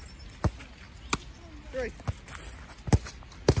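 A football being struck and caught in goalkeeper drills: about five sharp thuds of the ball off boot, gloves and turf, the loudest a little after three seconds in.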